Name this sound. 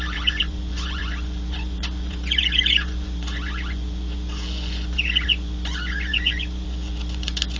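budgie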